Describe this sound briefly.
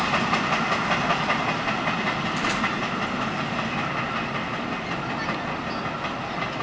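Freight train's covered wagons rolling away over the rails, their wheels running on the track.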